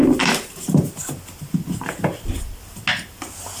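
Scattered light plastic clicks and knocks as the air filter housing cover is seated by hand over a new filter. Right at the start there is a brief voice-like sound.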